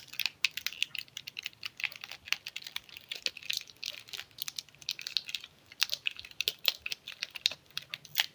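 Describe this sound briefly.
Plastic lollipop wrappers crinkling and crackling as they are twisted and pulled off by hand: a quiet, dense run of quick crackles with the odd sharper snap.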